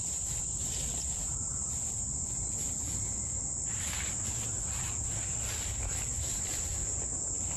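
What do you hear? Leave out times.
Steady high-pitched insect chorus of crickets or similar insects, with faint crackles of hens scratching in dry leaf litter.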